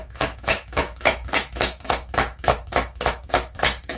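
A deck of oracle cards being shuffled hand to hand, an even run of short card slaps about five a second.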